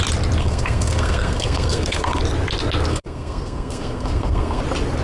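Kittens eating food: small, irregular clicking and crunching chewing sounds, which stop abruptly about three seconds in.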